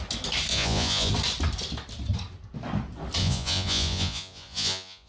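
A husky vocalizing excitedly in a long, unbroken run of calls, stopping about half a second before the end.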